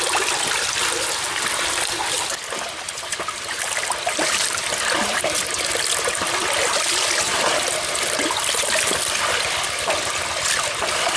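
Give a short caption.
Water pouring steadily from a spout in a mud bank into a woven bamboo basket trap, splashing into the water and onto the fish caught in it.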